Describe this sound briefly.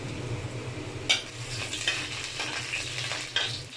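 Chopped garlic and ginger sizzling in hot oil in an aluminium wok.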